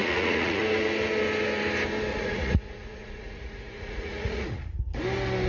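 Small electric kitchen blender's motor running in pulses: it runs steadily, gives a knock about two and a half seconds in and runs quieter after it, then stops for a moment near the end and starts again.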